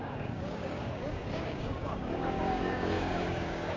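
A car engine passing close by, growing louder in the second half, over the chatter of a busy street crowd.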